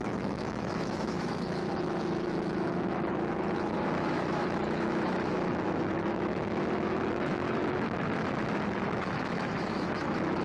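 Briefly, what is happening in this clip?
Indoor go-kart driven at speed, heard from on board: a steady drive note whose pitch rises and falls through the corners, with short high squeals now and then.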